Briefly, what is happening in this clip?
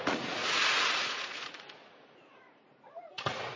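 Aerial firework shells bursting.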